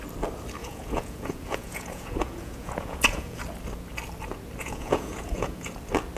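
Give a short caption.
A person chewing crispy fried pork hock, with an irregular run of crunches and crackles as the crisp skin breaks between the teeth.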